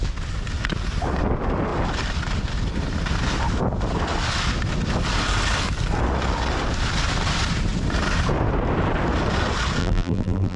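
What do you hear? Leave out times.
Wind buffeting the microphone.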